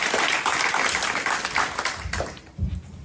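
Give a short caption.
Audience applauding.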